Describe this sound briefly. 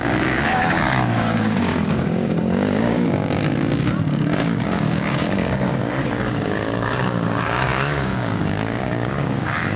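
Motocross bike engines revving up and down over and over, the pitch rising and falling in repeated sweeps.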